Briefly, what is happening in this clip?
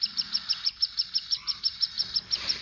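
Cockatiels chirping.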